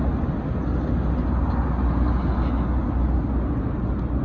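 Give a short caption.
Steady low rumble of road traffic, with a few faint ticks.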